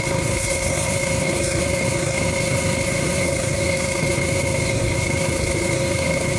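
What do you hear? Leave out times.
Airbrush blowing a steady hiss of compressed air across wet acrylic paint, over the constant hum and whine of the air compressor feeding it.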